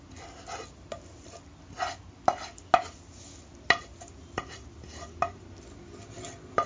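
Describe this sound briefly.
A utensil knocking and scraping against a non-stick frying pan as cooked apple filling is spooned out of it: a string of sharp, irregular clicks for most of the time.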